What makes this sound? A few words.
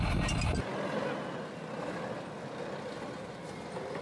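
tractor engine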